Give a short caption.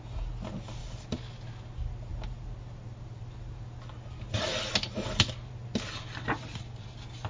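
Stiff patterned paper being handled and cut on a sliding paper trimmer: rustling, clicks and scrapes as the sheet is lined up against the rail and the cutting head is drawn along it. The handling comes in two busy spells with a calmer stretch and a single click between them.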